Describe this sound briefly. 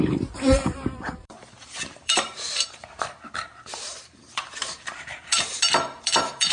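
Small flat-faced dogs snorting and snuffling.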